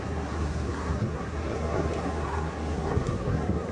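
Open-air ballfield ambience: a steady low rumble under faint, distant voices of players and onlookers, with one small tick about two seconds in.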